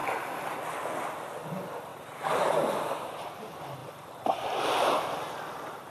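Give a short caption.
Small waves washing up on a sandy beach.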